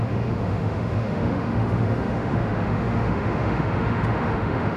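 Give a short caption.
Motor traffic passing.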